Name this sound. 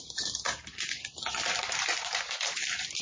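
wrapping paper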